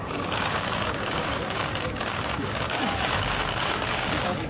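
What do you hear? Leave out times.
A large outdoor crowd talking and calling out all at once, a steady babble of many overlapping voices with no single voice standing out.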